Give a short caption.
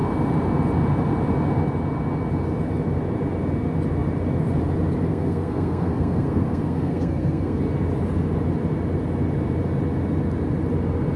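Jet airliner cabin noise heard at a window seat in flight.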